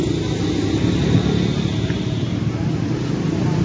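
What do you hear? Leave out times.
Steady low hum of an engine running, with outdoor street background noise.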